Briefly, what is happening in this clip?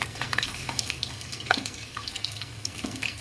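Marinated fish steaks sizzling in shallow hot oil in a frying pan as pieces are laid in, with a continuous crackle and many sharp pops of spattering oil.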